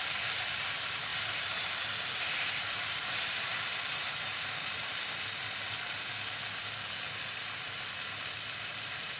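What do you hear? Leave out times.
Freshly washed long beans (lobia) and potato pieces going into hot oil with cumin in a metal kadhai: loud sizzling starts suddenly as they hit the oil and goes on while they are stirred with a wooden spatula.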